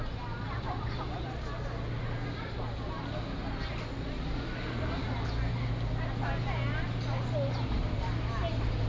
Walking in the traditional market, Traffic sound, Road construction sound
Hsinchu County, Taiwan, August 2017